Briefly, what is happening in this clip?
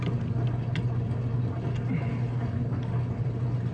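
Steady low mechanical hum, with scattered light clicks and taps from a hand working at the body and wiring of an unbolted boiler circulating pump.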